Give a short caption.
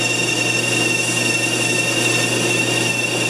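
A 12-inch Craftsman/Atlas metal lathe starts up and runs steadily with a low motor hum.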